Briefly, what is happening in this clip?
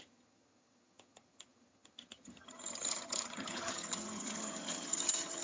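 Steady hiss of steam with a low hum underneath from a small brass model steam boiler heated by an alcohol burner and coming up to steam.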